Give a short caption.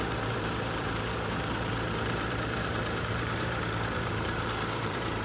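Groundnut combine thresher running steadily, a continuous even engine drone with a constant low hum.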